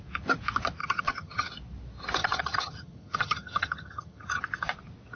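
Fingers tapping quickly and lightly on a cardboard matchbox, in several bursts of rapid taps.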